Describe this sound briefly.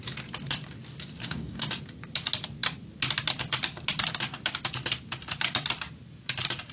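Typing on a computer keyboard: fast runs of key clicks in bursts with short pauses.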